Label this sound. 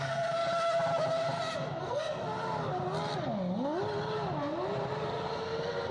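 race car engine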